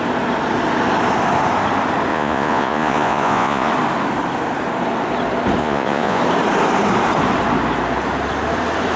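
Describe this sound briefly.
Road traffic on the street, cars driving past in waves that swell and fade.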